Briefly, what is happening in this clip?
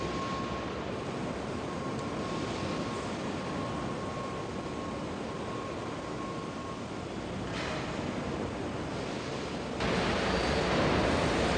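Car-factory press-shop machinery noise.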